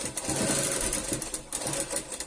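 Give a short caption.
Industrial sewing machine stitching lace onto fabric.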